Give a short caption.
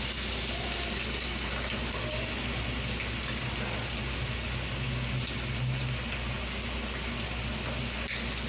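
Chicken pieces sizzling steadily in hot oil in a pan, the gas just turned off, with a metal spoon scraping and clinking against the pan as the fried chicken is lifted out.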